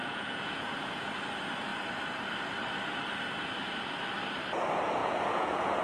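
Steady aircraft whine and hum on an airport apron. About four and a half seconds in, this cuts abruptly to louder jet engine noise from a Ryanair Boeing 737-800 taxiing on its CFM56-7B engines.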